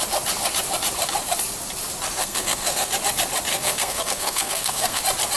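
A spoon scraping flour and cocoa powder through a fine metal mesh sieve: a fast, even rasping, several strokes a second.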